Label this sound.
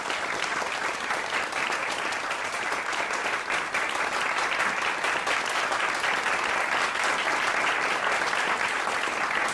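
applause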